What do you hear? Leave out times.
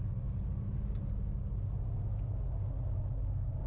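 Cabin sound of a 1968 Buick LeSabre cruising at motorway speed: the steady low rumble of its 350 cubic-inch V8 with road and tyre noise.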